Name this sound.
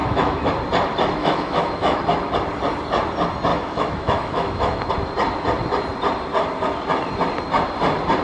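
steam locomotive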